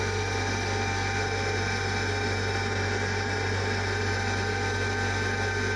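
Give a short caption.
Electric motor of a pottery workshop machine running steadily.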